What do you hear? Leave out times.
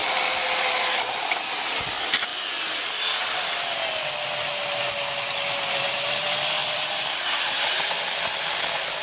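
Corded electric chainsaw cutting and smoothing myrtlewood. Its motor whine dips and recovers again and again as the bar is pressed into the wood and eased off.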